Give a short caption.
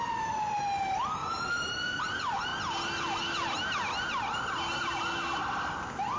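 Emergency-vehicle siren over steady street traffic noise.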